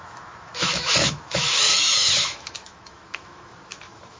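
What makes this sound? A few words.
cordless driver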